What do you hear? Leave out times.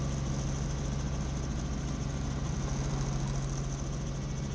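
Robinson R44 Clipper II helicopter in cruise flight, heard from inside the cabin: its six-cylinder piston engine and rotors make a loud, steady drone with a strong low hum and airflow noise over the canopy, unchanging throughout.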